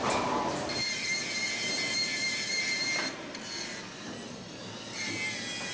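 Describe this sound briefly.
Factory machinery noise in several short takes that change abruptly.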